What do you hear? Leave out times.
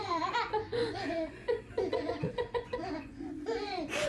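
Baby and toddler laughing in repeated short, high bursts of giggles that rise and fall in pitch.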